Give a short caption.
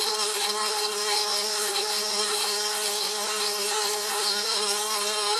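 Gasoline engine of a Toro walk-behind stump grinder running with a steady buzzing whine while its cutting wheel grinds down a stump.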